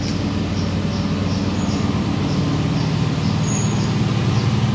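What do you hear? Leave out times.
A steady low engine drone that rises and falls slowly in pitch.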